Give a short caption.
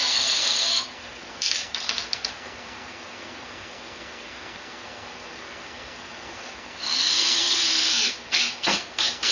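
Cordless drill driving screws into a wooden board.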